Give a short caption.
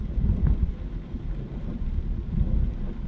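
Heavy rain drumming irregularly on a car's roof and windscreen, heard inside the cabin over the low rumble of tyres on a wet expressway.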